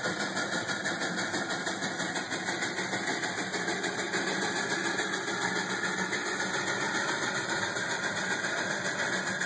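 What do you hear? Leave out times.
Citroën C1 engine with a de-cat exhaust manifold, heard from inside the car under hard acceleration. The note climbs slowly as the car gathers speed, with a steady rhythmic throb.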